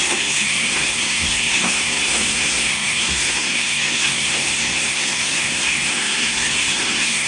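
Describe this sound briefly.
Water running steadily into a bathtub with a constant hiss.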